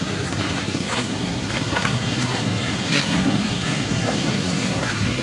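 A motor engine running steadily, with scattered faint clicks and taps over it.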